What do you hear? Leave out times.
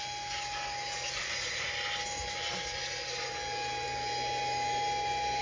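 Brigii cordless handheld vacuum running with a steady high motor whine, its nozzle rubbing and scraping over the car's steering wheel and dashboard plastic.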